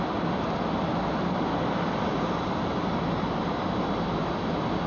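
Stationary LNER Class 800 Azuma bi-mode train idling, its underfloor diesel generator units and cooling fans giving a steady, even running noise.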